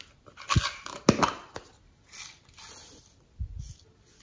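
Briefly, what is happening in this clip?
Intermittent rustles, crackles and clicks of small plastic cups and containers being handled.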